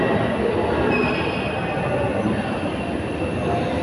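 Steady rumble of a train running on rails, with a faint high wheel squeal from about a second in.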